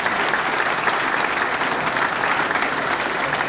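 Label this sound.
applause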